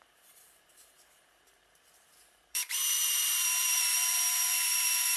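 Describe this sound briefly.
A string of woodworking sounds on an ash handle blank. It starts with a band saw cutting briefly.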